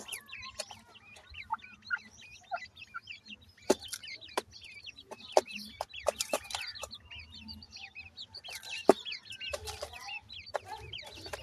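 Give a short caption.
Grey francolin hen clucking to her chicks, with the chicks' thin peeps. Short, sharp clicks and taps are scattered throughout.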